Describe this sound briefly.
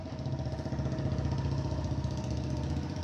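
Arc welding a steel gate grill frame: several short crackling bursts as the arc is struck for tack welds.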